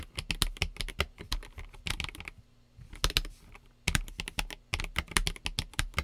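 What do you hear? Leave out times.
Typing on a MintCaps YQ84 75% mechanical keyboard with Leobog Graywood V3 switches and MSA double-shot ABS keycaps: a quick, dense run of keystrokes with a few short pauses.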